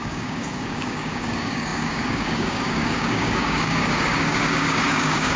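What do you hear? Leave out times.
Intercity coach's diesel engine driving past.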